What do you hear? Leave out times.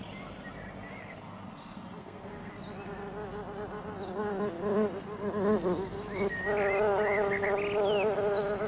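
Bees buzzing among blossom.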